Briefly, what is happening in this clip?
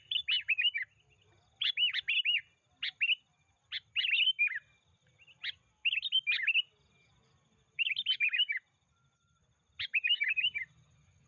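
Sooty-headed bulbul calling noisily.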